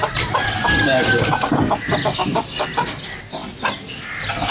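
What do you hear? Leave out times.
Bantam chickens clucking, with short scattered calls among many brief sharp clicks and taps.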